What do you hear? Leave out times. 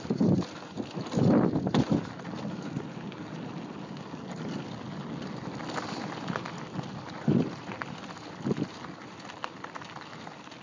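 Mountain bike rolling fast down a dirt and gravel trail: steady tyre rumble and wind on the microphone, with a few thumps and rattles from bumps.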